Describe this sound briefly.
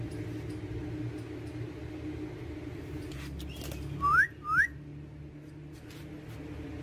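Alexandrine parakeets giving a few scattered short calls over a steady low hum.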